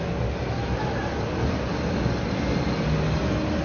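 Children's ride-on train running with a steady low rumble and a faint hum.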